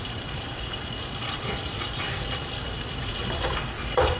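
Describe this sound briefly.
Kimchi, tuna and onion sizzling steadily in a frying pan on a portable gas burner.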